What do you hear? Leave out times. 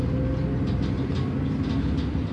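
Cummins ISM diesel engine of a 2007 New Flyer D40LF transit bus running steadily, heard from inside the cabin, with the body and fittings rattling and clicking.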